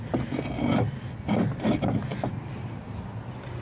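Concrete roof tiles handled by hand, scraping and knocking against neighbouring tiles several times in the first two and a half seconds, the sharpest knock about one and a half seconds in.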